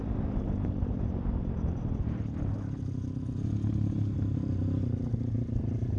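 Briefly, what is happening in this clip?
Pit bike's small single-cylinder engine being ridden hard, its pitch rising and falling over and over as the throttle is opened and closed and it shifts through the gears.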